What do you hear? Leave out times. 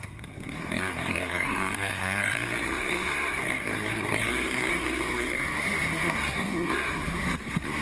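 Honda TRX450R quad's single-cylinder four-stroke engine under race throttle, revving up and down as the rider works the track, with the engine note dropping off briefly a few times. Heard from a helmet camera on the rider.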